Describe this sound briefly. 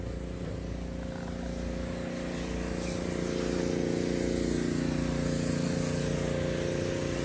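An engine idling steadily with a low hum.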